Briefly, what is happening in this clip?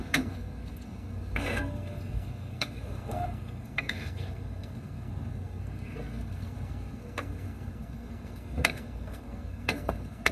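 Spatula stirring pork pieces in a wok.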